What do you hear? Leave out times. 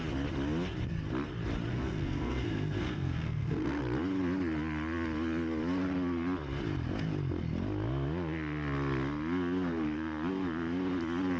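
Dirt bike engine revving hard and easing off again and again as it is ridden round a sandy motocross track, its pitch rising and falling with each burst of throttle and gear change, heard close up from the rider's position.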